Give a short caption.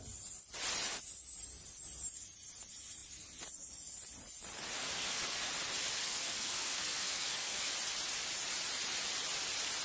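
Air rushing out of a truck tyre being let down through its valve.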